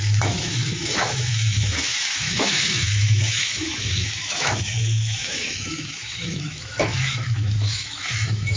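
Chow mein noodles stir-frying in a hot pan with egg and onion: a steady sizzle while a metal spatula scrapes and tosses them, clicking against the pan every second or so.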